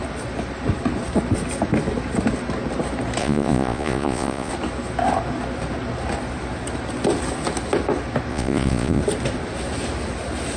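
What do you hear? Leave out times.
Puppies scrambling about a plastic toy playhouse: irregular scuffs, taps and knocks of paws and bodies against hollow plastic and on shredded newspaper.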